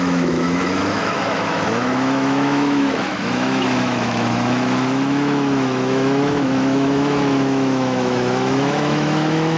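Small Suzuki SJ-series 4x4's engine revving hard and held at high revs while the stuck vehicle tries to climb, with a brief dip about two and a half seconds in. Only its front wheels are turning, which the onlookers take for something broken in the drive.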